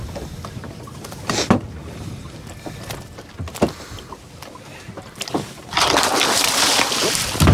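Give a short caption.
Low water noise with scattered sharp knocks on a fibreglass boat.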